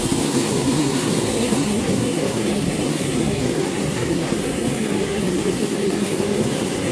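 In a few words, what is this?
river water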